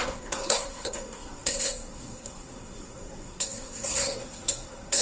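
Metal spatula scraping fried fish heads off a plate into a wok of thick cooked greens, with a few scattered clinks and scrapes of metal against the pan and plate.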